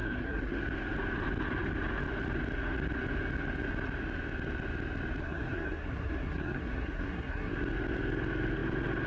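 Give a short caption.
A vehicle's engine and road noise running steadily during a descent of a mountain road, with a constant high whine above it.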